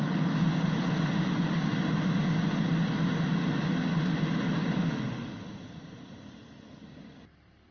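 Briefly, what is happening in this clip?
Tractor-mounted airblast orchard sprayer running and spraying: its axial fan blasting air and mist while the tractor engine drives it, a loud steady roar over a strong low hum.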